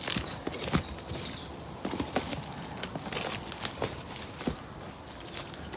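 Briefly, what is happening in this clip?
Footsteps snapping twigs and rustling through dry woodland undergrowth.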